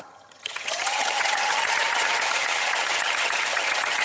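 Audience applauding: after a brief hush, clapping starts under a second in, swells and keeps on steadily.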